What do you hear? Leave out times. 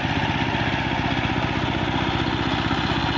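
Two-wheel power tiller's single-cylinder diesel engine running steadily under load as its cage wheels churn through a flooded paddy field.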